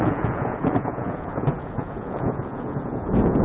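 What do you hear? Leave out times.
Close thunderclap.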